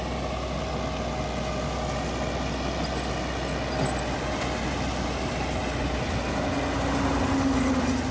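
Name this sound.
heavy equipment engine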